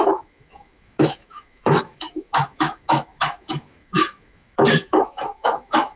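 Knife chopping parsley and pine nuts on a cutting board: a run of quick, even knocks, about three a second.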